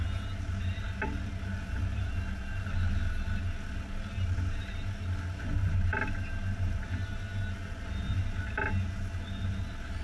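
Twin outboard motors idling steadily, with three short, sharp knocks a few seconds apart.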